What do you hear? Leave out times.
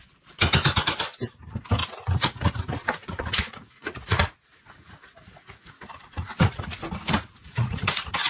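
Flat pry bar working old wooden door casing off the wall: a dense, irregular run of sharp knocks and cracks from the trim and nails, with scraping between them and short pauses.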